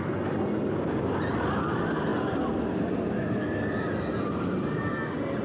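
Roller coaster train running along a steel track, a steady loud rumble with faint wavering whine from the wheels on the rails.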